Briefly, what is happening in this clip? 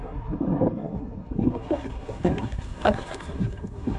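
Wind buffeting the microphone and water slapping against a jet ski's hull, with irregular knocks and clunks from handling the rod and reel while a small fish is wound in.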